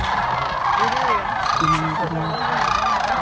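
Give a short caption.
A flock of sandhill cranes calling in flight, many birds giving rattling calls at once in a continuous, overlapping chorus.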